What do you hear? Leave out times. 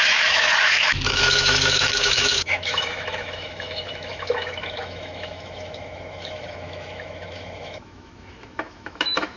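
Tap water running over red beans being rinsed by hand in a plastic bowl.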